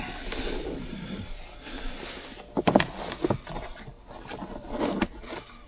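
Rustling and scraping of plastic trim and headliner fabric as a dash cam's power cable is pushed in behind the curtain airbag along the roof rail, with a few light clicks and knocks.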